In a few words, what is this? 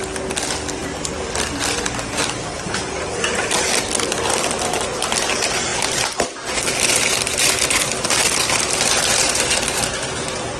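chip bag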